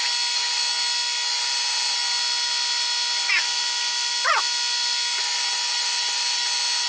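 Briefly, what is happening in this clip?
A twist drill in a milling machine spindle boring a hole in an aluminium bar: a steady motor and cutting whine made of many high tones.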